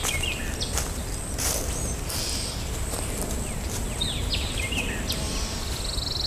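Woodland ambience: small birds giving short chirps, then a fast buzzing trill starting about six seconds in, over a steady low rumble.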